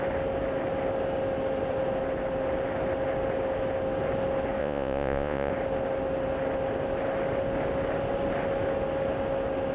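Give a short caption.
Mini Drak FPV flying wing's electric motor and propeller whining steadily, heard from on board with wind rushing over the airframe.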